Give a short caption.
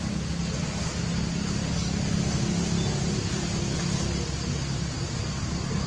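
A steady low mechanical rumble, like a running motor, with a faint high hiss above it.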